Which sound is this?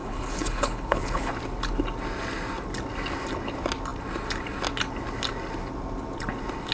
Sound effects > Human sounds and actions
FOODEat-MCU Cantaloupe Nicholas Judy TDC
Eating a cantaloupe.
cantaloupe, eat, foley, human, Phone-recording